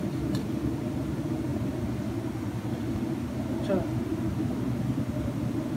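Steady low background hum. A faint voice is heard briefly about four seconds in.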